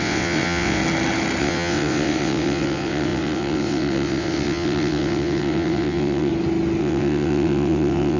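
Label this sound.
race cars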